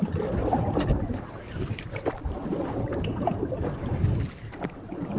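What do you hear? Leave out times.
Water lapping and sloshing, with irregular small clicks and splashes.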